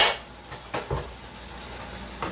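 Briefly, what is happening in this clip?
Dishes and cutlery clattering in a stainless steel kitchen sink as they are handled and washed.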